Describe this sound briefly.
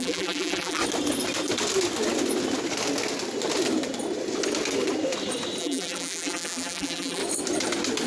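A flock of domestic pigeons cooing, many low coos overlapping into a continuous chorus.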